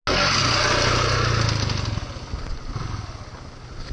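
Dual-sport motorcycle engine, cutting in abruptly a quarter second in, loud and close at first, then fading steadily as the bike moves away down the trail.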